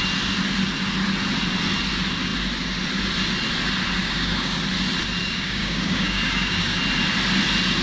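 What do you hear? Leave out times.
Jet-engine sound of a model airliner built from Coca-Cola cans: a steady whine and rush, with a thin high whistle held throughout and a low hum underneath.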